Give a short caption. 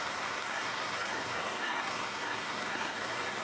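Zetor tractor's diesel engine running steadily under way, heard from the driver's seat right beside the upright exhaust stack.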